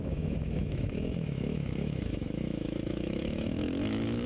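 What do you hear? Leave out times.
KTM dirt bike engine, heard from on board while riding, revving up and down with the throttle so that its pitch rises and falls repeatedly.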